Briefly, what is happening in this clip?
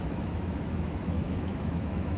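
Steady city street noise: a continuous low rumble of traffic with no single event standing out.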